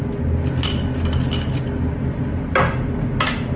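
Bell pepper pieces and hands knocking against a metal roasting pan of raw chicken and vegetables: three sharp clinks, the loudest about two and a half seconds in, over a steady low hum.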